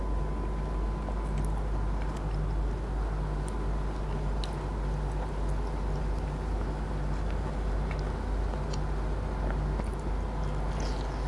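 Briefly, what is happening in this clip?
A person chewing raw beef koi with mouth sounds and scattered short clicks, over a loud, steady low engine drone with a constant hum.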